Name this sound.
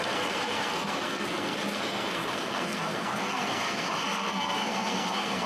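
model train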